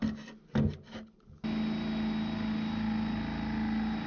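A few short knocks, then about one and a half seconds in a power drill with a spade bit starts boring into a wooden board and runs at a steady speed.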